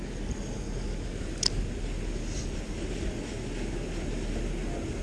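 Steady low outdoor rumble, with one short sharp click about one and a half seconds in.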